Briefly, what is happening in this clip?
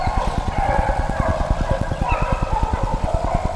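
A pack of deer hounds baying on a chase, many voices overlapping throughout, over a steady low rumble.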